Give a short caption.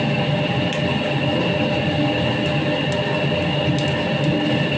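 Steady machine drone with a low rumble and several fixed whining tones, unchanging throughout.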